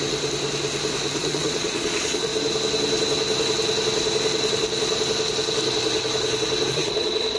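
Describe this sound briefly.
Sanding-belt flat polishing machine running: a steady mechanical hum with a thin high whine over it. The sound shifts abruptly in pitch and level several times.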